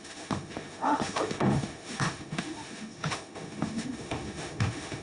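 A football rally over a curved Teqball table: the ball struck by feet and heads and bouncing on the tabletop, a string of irregular sharp thuds with the two loudest a little under and a little over two seconds in.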